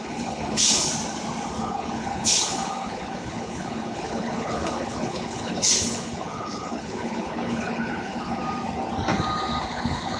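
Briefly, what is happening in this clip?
Fire engine reversing alarm beeping at an even pace as the rig backs up, over its diesel engine running.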